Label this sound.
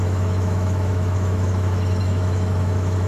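drilling rig engine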